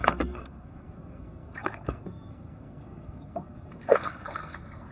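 Water splashing as a largemouth bass leaps clear of the surface beside a kayak, the loudest splash about four seconds in, with a few lighter knocks and sloshes before it.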